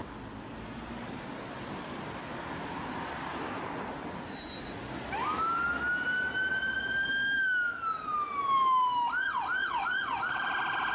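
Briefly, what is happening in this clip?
Fire engine sirens sounding on emergency runs.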